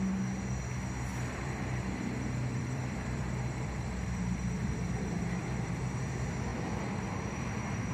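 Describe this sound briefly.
Electric bicycle's hub motor running with a steady whirring hum that slowly grows quieter.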